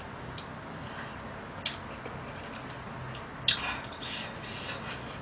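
A few soft clicks and taps of a spoon against a pot and bowl while eating, the sharpest about three and a half seconds in, over a steady low room hum.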